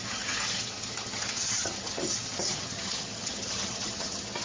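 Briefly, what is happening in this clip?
Eggs frying faintly in a small nonstick pan, a quiet, even sizzle.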